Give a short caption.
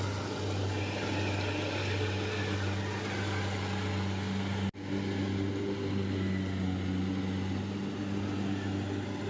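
Rice combine harvester's diesel engine running with a steady hum while it cuts and threshes rice.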